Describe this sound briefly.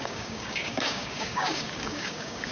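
A few brief, scattered macaque calls, short squeaks and coos.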